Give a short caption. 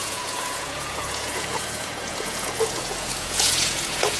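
Chopped onions and green chillies sizzling in hot oil in a kadai.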